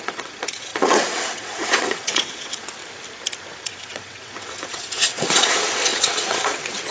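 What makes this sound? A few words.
soldering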